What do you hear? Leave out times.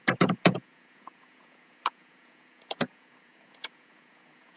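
Computer mouse clicks and keyboard keystrokes: scattered single clicks.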